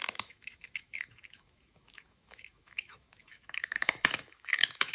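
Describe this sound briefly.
A cat chewing crunchy food: runs of sharp, rapid crunches in clusters, with short pauses between them.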